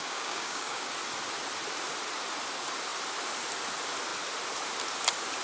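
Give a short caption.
Fast stream water rushing steadily over rock.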